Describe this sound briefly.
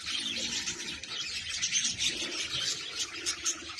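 A flock of caged lovebirds chattering: constant rapid high chirps.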